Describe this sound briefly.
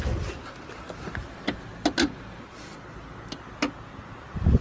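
A few sharp, light clicks and knocks.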